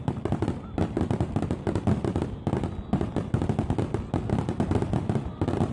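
Aerial fireworks: many shells bursting in quick succession, a dense, unbroken run of bangs and crackles.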